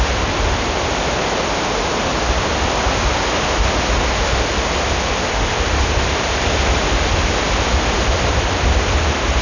4th Aug 2022 - New Brighton beach on a Windy Day at Flood Tide
The sound of waves on a flat beach during flood tide on a windy day.
Recorded at New Brighton beach in the Mersey Estuary on the Wirral peninsular.
Long waves can be heard sweeping across flat sand towards my position with distant larger waves breaking on a sandbank further out. The tide is coming in, and by the end of the recording the water is a few inches deep around me. There was a strong breeze whipping up the waves in the estuary, but the zoom dead cat seems to do a good job of minimising the wind noise.
Recording Date - 2022/08/04 - @12:50
recording equipment - Zoom H6 (40% gain)>XYH6 mic (120°) + Zoom dead cat wind screen
Weather - sunny 16°C - North-Westerly wind (strong breeze)
Post processing
Low cut - 72 Hz (12 db)
High Shelf - 1800 hz - 3 db
Normalised to -3 dbfs
Fade in/out (3 secs)
Beach, Estuary, Flood, H6, Liverpool, Mersey, Ocean, Sea, Tide, Water, Waves, Wind, Windy, XY